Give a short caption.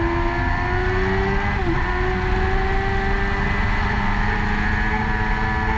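Sport motorcycle engine heard onboard at track speed, its pitch climbing and dropping as it accelerates, changes gear and slows for corners, over steady wind rush.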